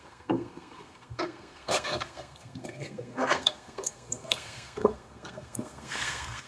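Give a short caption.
Irregular handling sounds.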